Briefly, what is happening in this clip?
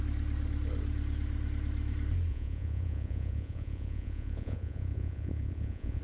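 A small water-taxi boat's engine running steadily, heard from on board. Its note steps up and down several times as the throttle changes while the boat pulls away and cruises across the dock, with a few short clicks along the way.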